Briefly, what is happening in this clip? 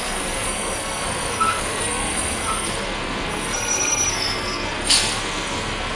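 Double-decker bus standing with its engine running steadily.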